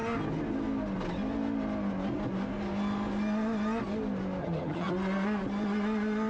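Rally car engine heard from inside the cabin, running hard at high, fairly steady revs, with its pitch dipping briefly about three times as the throttle comes off between bursts.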